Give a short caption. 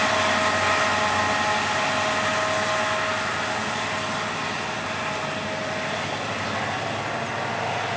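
Rear helper diesel locomotives of a freight train, TCDD DE24279 and DE33069, running away along the line. Their engines' steady drone slowly fades as they recede, over a thin high whine that edges up in pitch.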